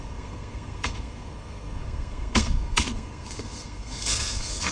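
Scattered keystrokes on a computer keyboard: a single tap, then two sharper clicks, a lighter one and a quick rattle of several keys near the end, over a faint low hum.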